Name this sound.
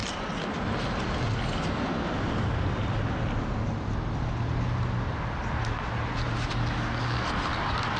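car engine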